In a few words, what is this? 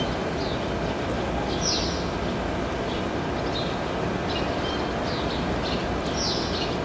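bird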